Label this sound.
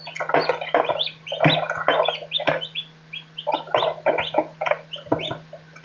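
chick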